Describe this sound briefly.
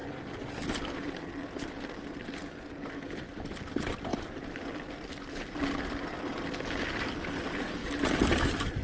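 Mountain bike being ridden over a rough dirt trail: tyres crunching on the ground, with the bike rattling and knocking over bumps, and a steady hum underneath.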